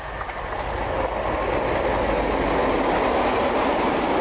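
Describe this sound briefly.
A passing train.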